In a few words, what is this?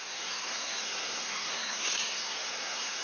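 stream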